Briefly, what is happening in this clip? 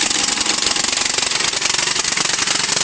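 Small garden tractor engine running steadily as the tractor is driven around.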